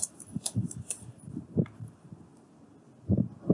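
Computer keyboard typing: a run of irregular sharp key clicks as a word is typed, with a short pause partway through.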